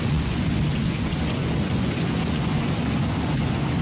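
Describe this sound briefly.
Steady rain falling, a continuous hiss with scattered drop ticks over a steady low rumble.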